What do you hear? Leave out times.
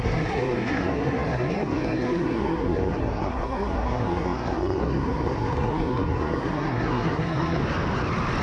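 Racing go-kart heard onboard while driven at speed: a loud, steady drone and rumble that shifts a little in pitch through the corners.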